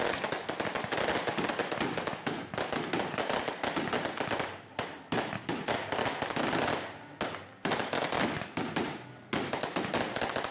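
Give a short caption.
A long, dense barrage of firecrackers going off in rapid, almost unbroken crackling bangs.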